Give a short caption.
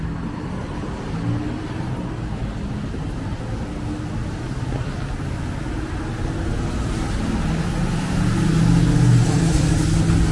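Road traffic on a wet city street.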